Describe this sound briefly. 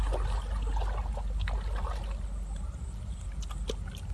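Bare hands squelching, slapping and smoothing wet mud to shape a pit wall.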